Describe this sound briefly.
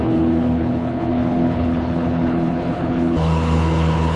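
Small outboard motor running steadily at full throttle, pushing a micro boat at planing speed, its pitch jumping abruptly a few times as shots change.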